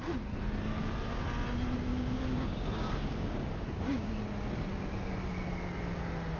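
Honda CB1000R inline-four motorcycle engine pulling hard under acceleration, its note climbing over the first few seconds, then easing off and falling slowly as the bike slows, with heavy wind rush over the microphone.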